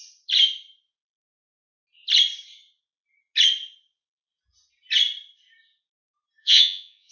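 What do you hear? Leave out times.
Budgerigars calling.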